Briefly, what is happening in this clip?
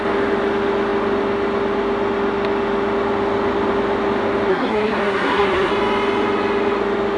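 Wirtgen cold milling machine running at its operator's station: a loud, steady machine drone with a constant whine.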